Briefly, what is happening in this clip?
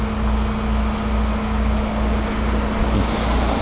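A vehicle engine idling with a steady low pulsing hum.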